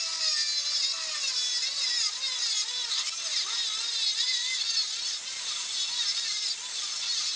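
Angle grinder with a Graff Black Diamond cutting disc cutting a notch into square steel tubing: a steady, high-pitched cutting whine that wavers in pitch as the disc bites into the metal.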